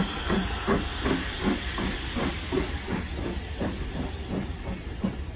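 Steam locomotive No. 2238 pulling away with a train: rhythmic exhaust chuffs, about two to three a second, over a steady hiss of steam. The beats quicken slightly and grow fainter as the engine passes and the coaches follow.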